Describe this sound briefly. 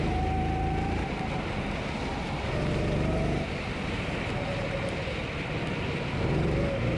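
Honda GX270 single-cylinder four-stroke engine of a Sodi SR4 kart, heard onboard, revving up on the straights and falling off into corners, over and over, over a steady hiss.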